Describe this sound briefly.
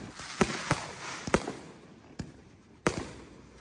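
Aerial fireworks shells bursting in a steady barrage: sharp bangs come irregularly, often several close together, and each trails off in echo.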